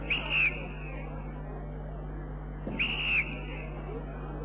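A whistle blown in two short blasts about two and a half seconds apart, each a high tone that rises slightly and falls back.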